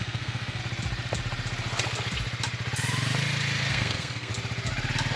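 Off-road motorcycle engine running at low revs, swelling twice as the throttle is opened lightly, with scattered sharp clicks and knocks.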